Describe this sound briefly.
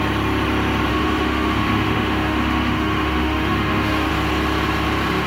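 Honda GX340 11 hp single-cylinder engine running unmounted after its carburettor has been cleaned.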